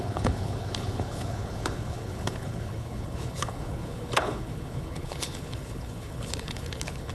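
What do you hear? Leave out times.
Scattered crackles and sharp clicks from a cardboard box being handled, over a steady low hum.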